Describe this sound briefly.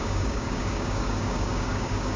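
A long train rolling through a railroad crossing, a steady, even rumble heard from inside an idling vehicle's cab, with no horn or sharp clanks standing out.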